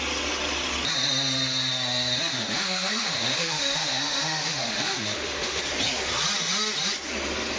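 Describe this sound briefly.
Two-stroke chainsaw cutting through a large tree trunk, its engine pitch repeatedly dipping and rising as it bogs in the wood and revs back up.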